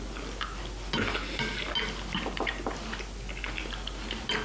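Chopsticks clicking and scraping on a plate while picking up grains of rice, in scattered light taps.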